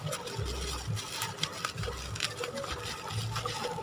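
Bubble-wrap packaging rustling and crinkling as it is handled and turned over, with small scattered crackles.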